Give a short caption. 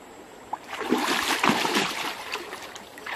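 Shallow stream water splashing around a person wading and working fern branches and wooden stakes into the streambed.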